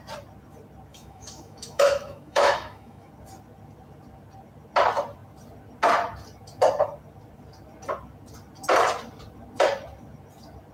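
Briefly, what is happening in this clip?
Kitchen tongs clinking and scraping against a metal roasting tray as roast vegetables are lifted out: about a dozen short, sharp clacks at irregular intervals, some in quick pairs or threes.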